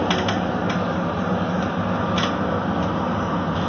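A steady low hum with a few light clicks, four of them in the first two and a half seconds.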